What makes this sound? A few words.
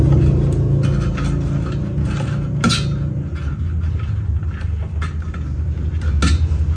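speaker wiring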